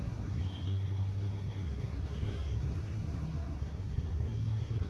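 Steady low rumble of a moving vehicle amid city road traffic, with a few faint short high tones about a second in and again about halfway through.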